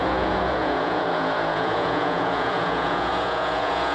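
Two no-prep drag cars, a black Chevy Nova and a red Camaro, doing side-by-side burnouts: loud V8 engines held at high revs while the rear tyres spin.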